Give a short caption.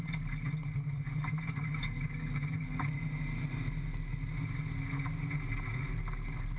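Rally car's 5.7-litre Hemi V8 running steadily under load across soft sand, heard from inside the cab, its pitch shifting only slightly.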